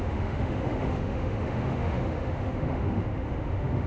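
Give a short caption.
Running noise heard from inside a moving electric commuter train: a steady low rumble of wheels on rail, with a constant humming tone over it.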